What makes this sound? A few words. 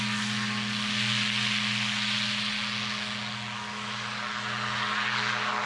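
powered parachute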